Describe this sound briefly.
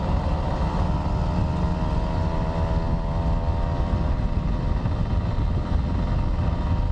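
Old underbone motorcycle's engine running at a steady cruise under the rider.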